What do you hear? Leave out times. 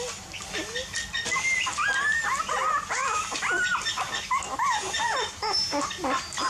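Young puppies squeaking and whimpering while they suckle from their mother.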